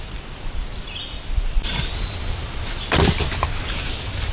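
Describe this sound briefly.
Wooden sticks clacking together as they are lifted off a kiln mouth and set aside.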